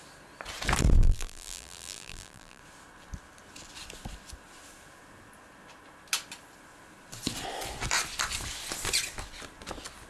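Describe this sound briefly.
Hands handling a paper sheet and colouring tools on a tabletop: a run of clicks and taps.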